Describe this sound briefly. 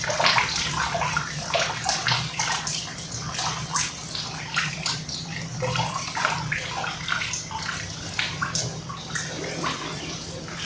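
Water leaking from a pipe in a flooded basement, trickling down and splashing into the water below as many small, irregular drips and splashes.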